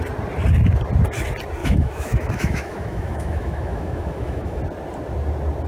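Wind buffeting the microphone in uneven low gusts, with scattered clicks and light rattles of dried acorns being scooped by hand from a wire crate.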